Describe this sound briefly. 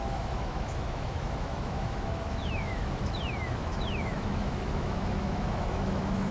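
Steady low outdoor rumble with a bird singing over it.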